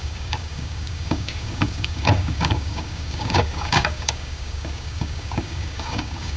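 Hand screwdriver turning the centre screw of a plastic receptacle cover plate: irregular small clicks and scrapes of the blade in the screw head, with two sharper clicks about two and three and a half seconds in.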